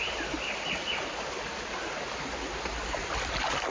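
Birds calling over the steady rush of a rainforest stream, with a few short falling chirps in the first second or so. Near the end come splashes and knocks as someone starts moving through the water and foliage.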